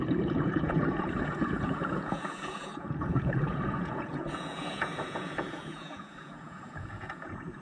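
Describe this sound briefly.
Scuba diver breathing through a regulator underwater, heard through the camera housing.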